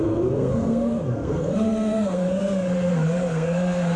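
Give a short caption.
FPV freestyle quadcopter's brushless motors and propellers whining.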